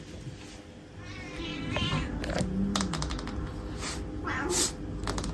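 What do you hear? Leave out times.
Domestic cat meowing faintly, a few short calls, with several light clicks and taps between them.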